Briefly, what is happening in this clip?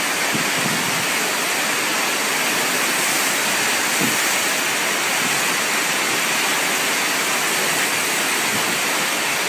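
River rapids rushing in a steady wash of whitewater noise. Four brief low thumps come and go along the way.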